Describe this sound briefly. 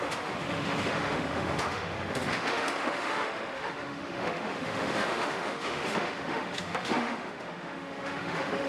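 Doosan DX255LC-5 crawler excavator's six-cylinder diesel engine running steadily under hydraulic load, while its grab digs into and lifts demolition rubble with repeated clattering knocks of broken masonry.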